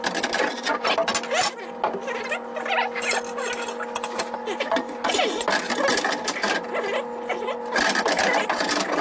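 Irregular metal clinking and rattling as a pickup's gas tank strap and its bolts are handled and worked into place against the underside of the truck, with a busier flurry about four and a half seconds in and again near the end. A steady hum runs underneath.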